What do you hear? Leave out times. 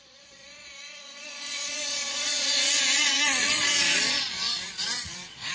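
Small gas two-stroke engine of a large-scale RC car revving up and down in quick throttle bursts.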